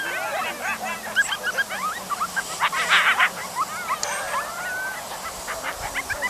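A group of coyotes yipping and howling together, a chorus of many overlapping short yelps and wavering calls that rise and fall in pitch. It is busiest about halfway through, then thins out and fades toward the end.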